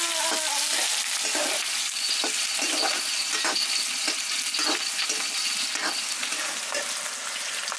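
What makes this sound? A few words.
frying onions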